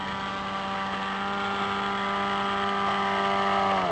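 Electric motor and propeller of a small foam RC airplane running at steady throttle with a buzzing hum. Near the end the throttle is cut and the pitch drops steeply as the prop spins down.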